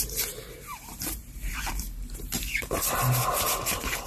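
Pokémon trading cards being flipped through by hand: soft sliding of cardstock with scattered short clicks as each card is moved to the back of the stack.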